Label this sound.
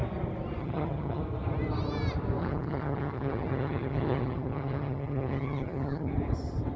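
engine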